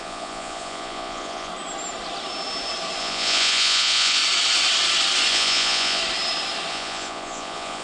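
Steam locomotive letting off steam: a loud hiss comes in suddenly about halfway through, holds for a few seconds, then fades away.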